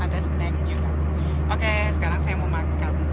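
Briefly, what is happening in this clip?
Steady low drone of an airliner cabin in flight, unchanging throughout, with other people's voices talking in the background.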